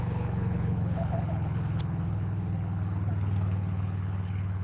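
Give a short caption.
A motor engine running steadily with a low hum, loud enough to cover the arena sounds.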